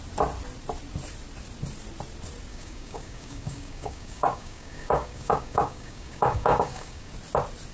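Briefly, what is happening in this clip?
Bagel dough being kneaded by hand in a ceramic bowl.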